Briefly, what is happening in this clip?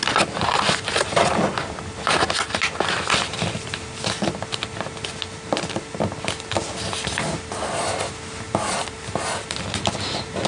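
Origami paper rustling and crinkling in the hands as a flap is folded down and the creases are pressed flat, with irregular soft clicks and crackles.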